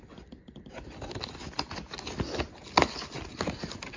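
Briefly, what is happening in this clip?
A cardboard advent calendar door being pried and torn open by hand.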